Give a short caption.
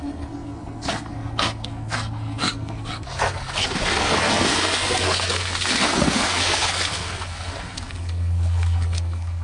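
A Staffordshire bull terrier swimming, the water splashing and sloshing around it in many short sharp splashes.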